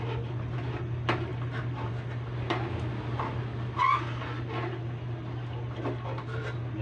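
Metal spatula scraping and knocking against an aluminium pan as soft glass noodles are pressed and cut in simmering broth: scattered taps and scrapes, with a sharper knock about three and a half seconds in, over a steady low hum.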